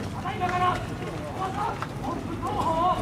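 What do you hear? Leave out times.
Speech only: a person's voice talking steadily, over low outdoor background noise.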